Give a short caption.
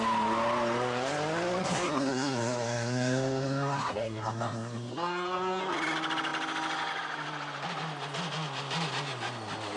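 Rally cars at racing speed on a tarmac stage, two passing one after the other; each engine's pitch climbs and drops again and again as the driver shifts gears and lifts for the bend.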